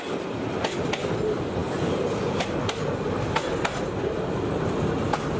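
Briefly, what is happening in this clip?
Container freight train rolling past close by: a steady rumble of wagon wheels on the rails, with a continuous run of sharp clicks and clatter as the wheels cross the rail joints.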